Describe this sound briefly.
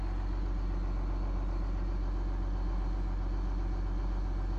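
School bus engine idling steadily.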